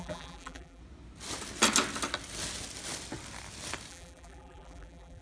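Clatter and rustling from handling foam takeaway food boxes at a table: a couple of sharp clicks about one and a half seconds in, then a couple of seconds of rustling that dies away.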